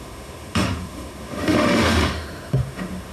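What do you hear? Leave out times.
A silicone spatula scooping cooked baingan bharta out of a non-stick pan and onto a ceramic plate: a few sharp scrapes and knocks.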